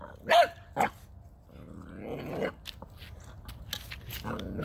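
A 9-week-old boxer puppy barking: one sharp, loud bark about half a second in and a shorter one just after, then softer rougher sounds. These are among its first full barks rather than puppy yelps.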